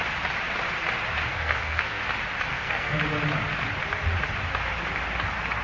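Audience applauding after a jazz band number, a steady dense clapping with a few voices mixed in.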